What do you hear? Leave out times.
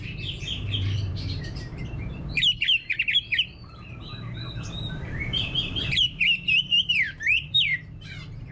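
Orange-headed thrush (anis merah) singing.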